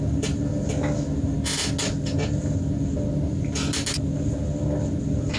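A wig being pulled on over a mesh wig cap and adjusted by hand: a handful of short, soft rustles, two of them close together about one and a half seconds in and again about three and a half seconds in, over a steady low room hum.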